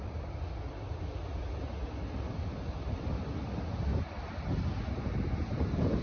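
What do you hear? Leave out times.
Heavy storm surf breaking and churning in nor'easter seas, with gusting gale-force wind buffeting the microphone.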